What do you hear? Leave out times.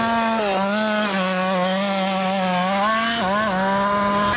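Small two-stroke gasoline engines of 1/5-scale RC race trucks and buggies revving up and down as they race, their pitch rising and falling repeatedly, with more than one engine heard at times.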